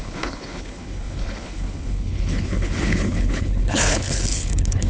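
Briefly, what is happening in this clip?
Wind rumbling on the camera microphone, mixed with knocks and rubbing as the angler's sleeve and arm work the reel against the camera.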